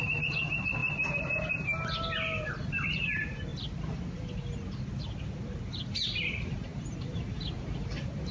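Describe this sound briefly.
Small birds chirping at dawn.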